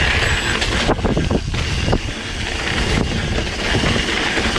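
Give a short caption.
Wind buffeting the microphone and the rumble of mountain bike tyres ridden fast on a forest trail, with frequent knocks and rattles over bumps.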